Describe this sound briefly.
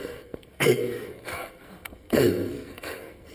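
A man coughing hard several times in a row, with a few quick clicks of a plastic pill bottle being shaken over his hand.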